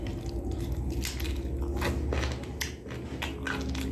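A man gnawing and sucking on a chicken bone held to his mouth: scattered sharp, wet clicks and small crunches over a low steady hum.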